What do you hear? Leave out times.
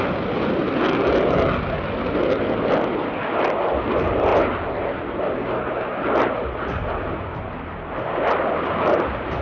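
Jet engine noise from a Spanish Air Force F/A-18 Hornet's twin afterburning turbofans during a flying display.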